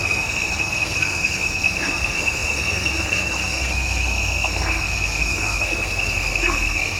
桃米巷, 桃米里 - Frogs sound
Ecological pool, Frogs chirping
Zoom H2n MS+XY
Puli Township, 桃米巷16號